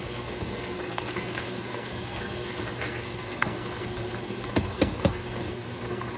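Beef bubbling in curry masala sauce in a stainless steel pot, stirred with a wooden spatula that scrapes and knocks against the pot now and then, the loudest knocks coming in a quick cluster a little past the middle. A steady low hum runs underneath.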